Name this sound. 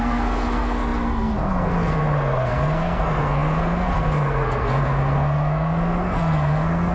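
car engine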